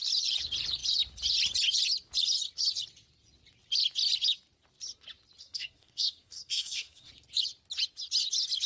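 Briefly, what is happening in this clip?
A flock of Eurasian tree sparrows chirping: many short, high chirps overlapping in busy bursts, with a few brief lulls.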